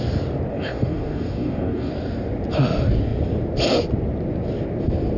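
Two short, sharp breaths or snorts about a second apart, over a steady low rumble of handling noise on a body-worn camera.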